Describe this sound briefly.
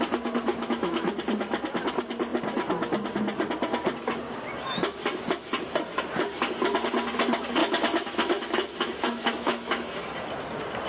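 Marching band percussion playing a fast, rhythmic drum passage over low sustained notes from the band.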